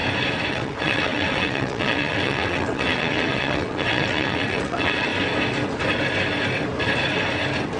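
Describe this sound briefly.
Line-shaft-driven metal lathe running with its tool roughing a piston-ring casting. There is a steady clatter of gears and belt.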